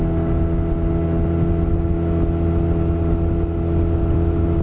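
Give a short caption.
A small engine running steadily at an even speed.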